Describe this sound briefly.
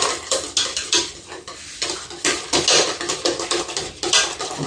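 Wire whisk stirring butter into thick custard in a stainless steel pot, a continuous run of quick scraping clicks of the metal whisk against the pot's sides and bottom.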